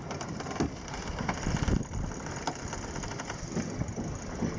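Wind and water rushing past a sailing yacht under way, with two sharp clicks, one just under a second in and another near three seconds in.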